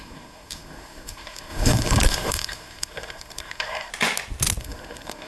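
Handling noise: rustling and crinkling, with one sharp loud knock about two seconds in that dies away over a second or so, then a few lighter clicks.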